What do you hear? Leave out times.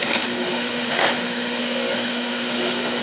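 Handling and cutting of a cardboard box with a cutter: a few short, sharp scrapes and taps.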